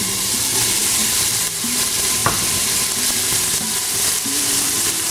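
Olive oil sizzling in a pot as green onions, red bell pepper and garlic fry, with cooked red kidney beans tipped in and stirred with a slotted spoon. There is a single sharp tap about two seconds in.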